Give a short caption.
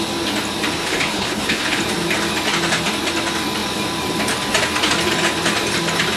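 RepRap Huxley 3D printer running a print: its stepper motors whir in short runs whose pitch jumps from one note to the next as the print head moves, over a steady high whine. Small ticks are scattered throughout.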